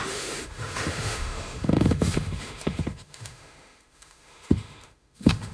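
Hands rustling and scraping among a pickup bench seat's exposed zig-zag wire springs and burlap padding, then two sharp knocks a little under a second apart near the end.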